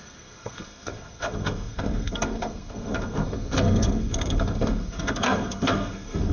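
A rusty metal latch on a window frame being worked by hand: a scatter of sharp clicks and knocks over a low rumble.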